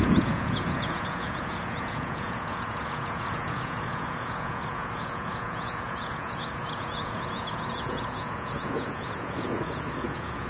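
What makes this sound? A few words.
insects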